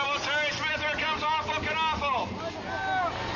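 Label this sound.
bus engine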